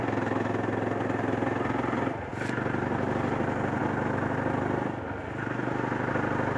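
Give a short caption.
Yezdi Roadster's single-cylinder engine pulling away from near standstill and revving up through the gears.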